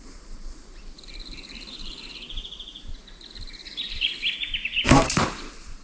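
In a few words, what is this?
bow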